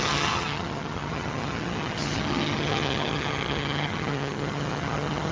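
Steady outdoor urban background noise, a low traffic-like rumble, with faint voices of people talking.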